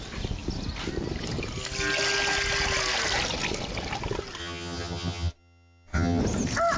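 Liquid leaf extract trickling and dripping through a plastic sieve into a bucket, with a rooster crowing once about one and a half seconds in. The sound cuts out briefly just past the middle.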